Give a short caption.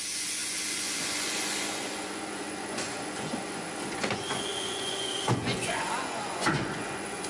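Blow molding machine running with a steady hum.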